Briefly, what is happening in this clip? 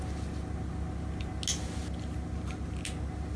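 Small plastic toy pieces being handled, giving a few light clicks.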